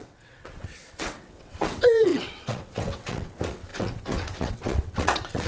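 Footsteps going down indoor stairs with handheld-camera handling thumps, a quick run of knocks from about two seconds in. A brief sound that slides down in pitch comes just before the knocks start.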